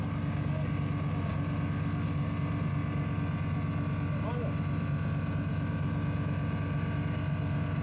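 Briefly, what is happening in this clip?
Off-road 4x4 engine held at steady high revs, a continuous drone with no breaks, while pulling a stuck vehicle through mud on a tow line.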